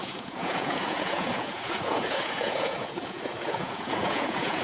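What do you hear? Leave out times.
Skis scraping and hissing over the snow with wind rushing over the microphone.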